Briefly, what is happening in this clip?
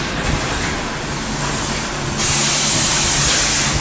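High-frequency welding press for shower curtains running over a steady machine hum.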